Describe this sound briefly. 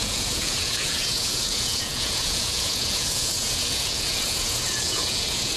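A clay pot of country-chicken curry boiling hard, giving a steady bubbling hiss. The chicken has cooked through after about 35 minutes of boiling.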